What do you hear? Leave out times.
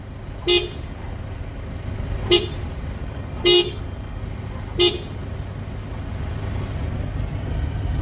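Car horn sounding in short, irregular beeps as a pug standing on the driver's seat presses the steering-wheel horn pad with its paws.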